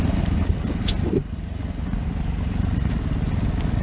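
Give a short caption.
Husaberg FE450 enduro bike's single-cylinder four-stroke engine running under throttle on trail, revving up and easing off as it rides, heard from a helmet camera with wind noise on the microphone.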